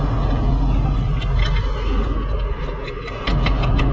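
A wrench working a fastener at a car's front ball joint and lower control arm, giving runs of light, quick metal clicks over a steady low shop hum.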